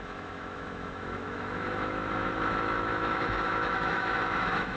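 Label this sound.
motorcycle engine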